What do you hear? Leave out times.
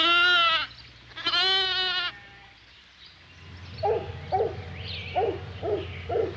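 Farm livestock bleating.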